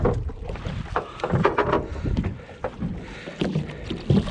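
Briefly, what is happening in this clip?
A small fishing boat on the sea.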